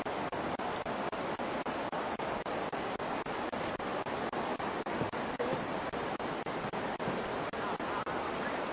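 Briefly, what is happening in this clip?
Steady rushing of white water through river rapids and over boulders.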